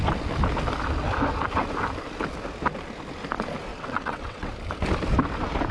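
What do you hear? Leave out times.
E-mountain bike riding down a rough trail: tyres rumbling over dirt and rock, with the frame and chain rattling in frequent quick knocks and wind on the microphone.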